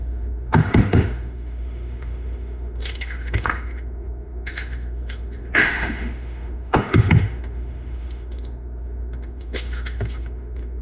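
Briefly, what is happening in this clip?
Scattered sharp taps and knocks as eggs are cracked into a plastic mixing bowl.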